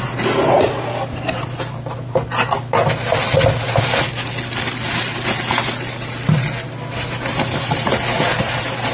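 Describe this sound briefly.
Cardboard box being opened and handled.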